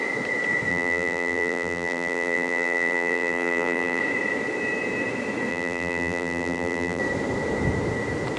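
Freight train wheels squealing on a curve as the double-stack container cars pass: one steady high-pitched squeal that fades out near the end, over the steady rumble of the train.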